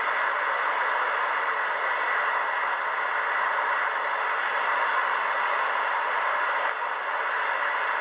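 Kenwood R-5000 shortwave receiver's loudspeaker giving steady band noise, a loud hiss of static, on an open channel. No station is transmitting, because the call handed over has gone unanswered.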